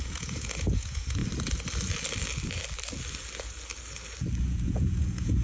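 Lamb sizzling on the wire grill of a charcoal shichirin brazier, a steady crackling hiss with small pops. A dull bump comes about a second in, and a low rumble joins about halfway through.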